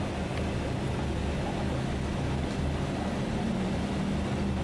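Steady low rumble with a constant hiss from aquarium aeration: air pumps running and air bubbling up through the tanks' airline tubes.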